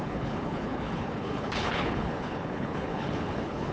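Chalk writing on a blackboard: a short scratchy stroke just under two seconds in and fainter ones near the end, over steady tape hiss and room noise.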